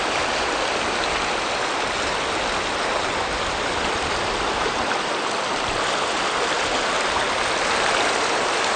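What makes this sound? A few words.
river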